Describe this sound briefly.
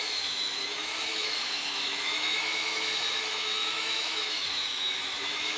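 Electric paddle mixer churning thick wall putty in a plastic bucket, its motor whining steadily with the pitch wavering under the load.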